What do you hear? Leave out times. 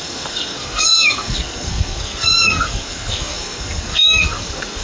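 A kitten mewing over and over.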